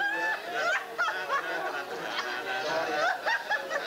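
Several people laughing and calling out over one another, high-pitched voices overlapping with no clear words.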